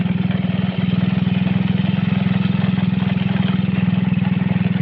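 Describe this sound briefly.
Motorcycle engine running steadily while the bike is ridden, with a constant low hum and an even rushing noise over it.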